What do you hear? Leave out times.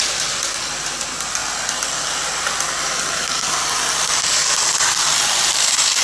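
N-gauge model electric trains running on plastic track.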